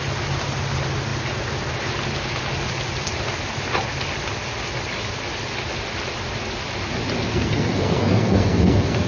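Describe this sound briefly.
Rain falling steadily throughout.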